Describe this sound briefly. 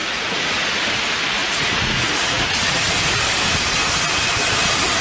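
DB Class 110 electric locomotive running slowly past at close range: a steady rushing noise with a high thin whine.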